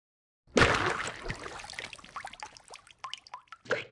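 Liquid splashing: a sudden splash a little under a second in, dying away into bubbling and dripping over the next few seconds.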